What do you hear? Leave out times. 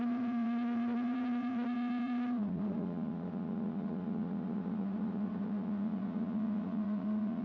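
Kawasaki Ninja ZX-6R inline-four engine running steadily at high revs through an Akrapovic exhaust while riding.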